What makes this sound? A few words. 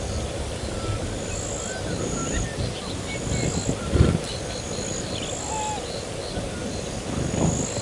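birds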